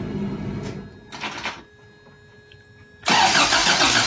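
Toyota 22RE four-cylinder engine cranking briefly, a short pause, then about three seconds in it fires up suddenly and runs loud and uneven. It is running badly, "so bad" and "not right", just after being swapped in.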